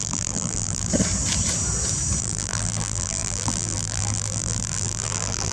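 Steady high-pitched drone of insects, with dry leaves rustling and crackling under long-tailed macaques moving across the leaf litter. A short monkey call sounds near the end.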